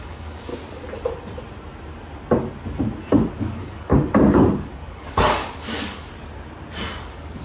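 Shelf panels of a cube shelving unit knocking and clattering as they are handled and fitted into the frame: a run of knocks in the middle, the loudest about four seconds in, with a sharper clatter just after.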